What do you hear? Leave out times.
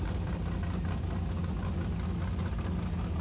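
Off-road race car's engine idling steadily.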